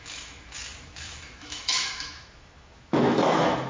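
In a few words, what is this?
ratchet wrench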